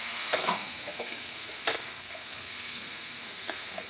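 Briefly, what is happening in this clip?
Sliced uri beans and potato sizzling in hot oil in a pan while being stir-fried.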